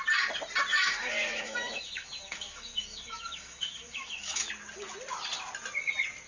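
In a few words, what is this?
bird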